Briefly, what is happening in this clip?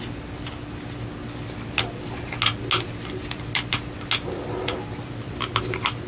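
Irregular light clicks and taps of a screwdriver and machine screws being worked by hand into the tapped holes of an aluminum mounting plate, the screws needing to be screwed in rather than pushed through. A faint steady hum lies beneath.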